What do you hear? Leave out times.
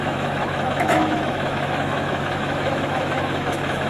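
Diesel engines of a JCB 3DX backhoe loader digging soil and a tractor standing beside it, running steadily.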